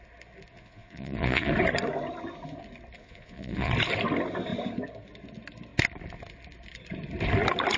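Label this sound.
underwater water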